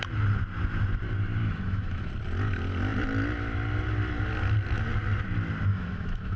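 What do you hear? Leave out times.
Motocross bike engine at close range, revving up and dropping off again and again as the rider accelerates, shifts and brakes around the track.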